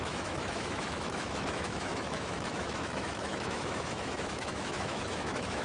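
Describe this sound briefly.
Steady loud rush of wind noise on the microphone in an ultralight aircraft's open cockpit in flight, mixed with the drone of its running engine and propeller.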